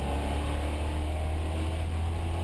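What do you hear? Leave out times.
1974 AMC Javelin AMX race car's V8 engine under racing load, heard from inside the stripped cabin, its revs climbing and dropping again and again as it is driven hard around the track.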